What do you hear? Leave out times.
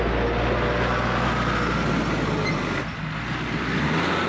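Pickup truck driving along a sandy dirt track, with engine and tyre noise.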